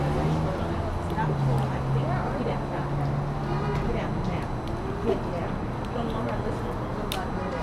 Terminal B, Newark, NJ, USA - Airport Pickup Zone
Waiting for a ride back to a family member's house after a missed flight. Every part of the Newark airport was packed due to labor day weekend, including the pickup zone. People are heard walking by with their luggage as cars move from left to right in front of the recorder.
[Tascam Dr-100mkiii onboard uni mics]
3 September 2022, 16:58